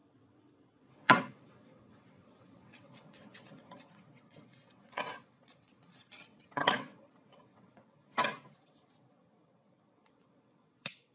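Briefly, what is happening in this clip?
Electric drill mounted in a homemade wooden drill stand, running while it bores into a pine block, its motor tone wavering under load.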